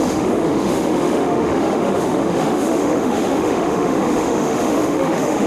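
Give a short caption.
Inside a moving metro train car: continuous running and rail noise.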